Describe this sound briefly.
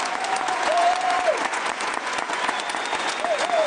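A theatre audience applauding steadily, with voices shouting from the crowd now and then over the clapping.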